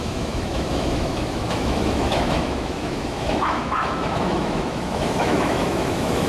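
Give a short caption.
Tobu Railway Ryomo limited express electric train approaching and passing on curved track.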